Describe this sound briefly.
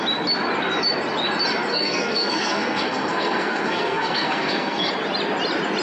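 Early-morning lakeside birdsong: many small birds chirping and singing over a steady background hiss.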